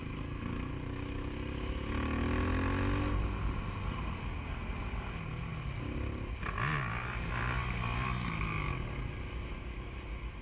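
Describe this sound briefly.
Several sport quad ATV engines running together, revving up and down in repeated rising and falling sweeps as the riders hold wheelies.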